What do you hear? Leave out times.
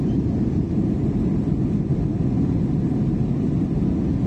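Steady, low cabin roar of an Airbus A320-family jet airliner climbing after takeoff: engine and airflow noise heard from inside the passenger cabin, even and unbroken.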